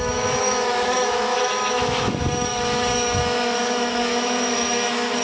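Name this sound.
drone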